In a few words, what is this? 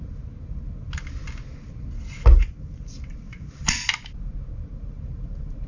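caulking gun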